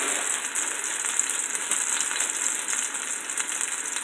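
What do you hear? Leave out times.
A floured fish fillet frying in hot oil in a pan.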